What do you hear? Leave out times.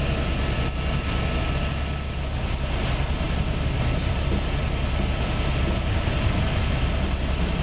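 Helicopter in flight, heard from inside the cabin: the steady, loud noise of its rotor and engine, with a few faint steady tones over a heavy low rumble.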